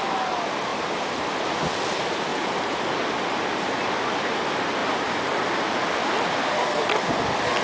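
Steady rushing outdoor noise of wind and lake surf, with a few short clicks near the end.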